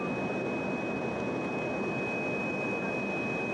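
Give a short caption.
Cabin noise inside an Embraer ERJ-145 climbing out after take-off: the steady rush of its rear-mounted Rolls-Royce AE 3007 turbofans and the airflow.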